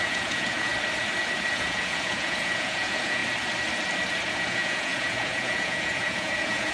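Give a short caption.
Large-scale model train rolling along an outdoor garden railway track.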